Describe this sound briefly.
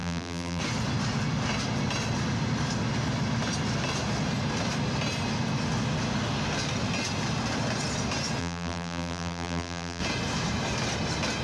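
Freight train of open-top gondola wagons rolling past: a loud, steady rumble of wheels on the rails, without letup.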